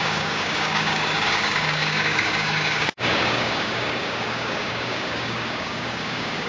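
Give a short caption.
Car engines running as show cars drive out, a steady engine note over road and crowd noise.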